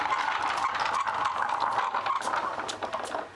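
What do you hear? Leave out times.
Small wooden wheels of a child's wooden push-walker rolling over rough concrete.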